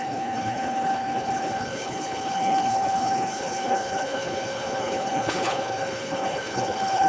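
Steady mechanical hum of running machinery with a constant whine, a second lower whine growing stronger about halfway through. A short sharp knock about five and a half seconds in.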